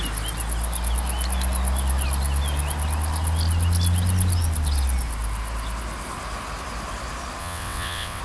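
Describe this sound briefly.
Summer field ambience: insects chirping and buzzing, with bird calls.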